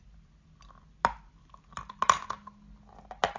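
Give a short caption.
Close-miked chewing of lump Barsuk (Badger) natural chalk.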